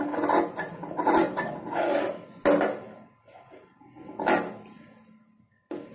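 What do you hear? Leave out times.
Tailoring scissors snipping through cotton fabric, trimming the excess cloth beyond a seam.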